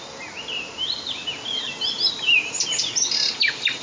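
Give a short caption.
A songbird singing two runs of fast repeated high notes.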